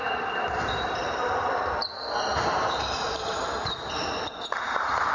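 Volleyball play in a sports hall: many short, high squeaks of shoes on the court floor and a few sharp hits of the ball, over a background of voices echoing in the hall.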